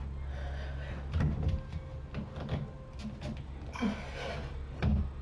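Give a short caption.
A doorway pull-up bar clicking and knocking against the door frame as someone grips it and hangs from it, with heavy breaths.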